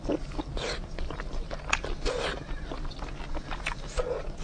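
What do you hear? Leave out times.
Close-miked wet chewing and lip-smacking of soft, fatty red-braised pork belly, with many small clicks of mouth and tongue.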